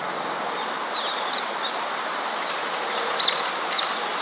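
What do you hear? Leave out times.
Small birds chirping in short, high calls over a steady background hiss.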